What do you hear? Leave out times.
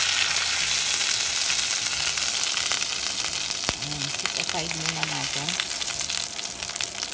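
Olive oil sizzling in a frying pan as fried sardines are lifted out, with many sharp crackles and clicks through the hiss.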